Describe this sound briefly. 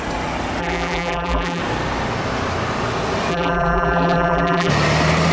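Diesel city bus driving past on a narrow street, its engine note rising as it pulls away, over steady street traffic noise.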